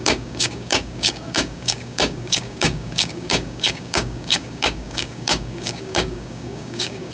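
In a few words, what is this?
trading cards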